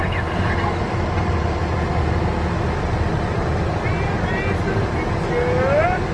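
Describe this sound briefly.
Steady low rumble of a car moving slowly, heard from inside the cabin, with faint, indistinct voices and effects in the background.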